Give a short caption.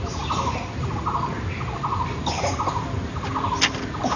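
Birds calling and chirping.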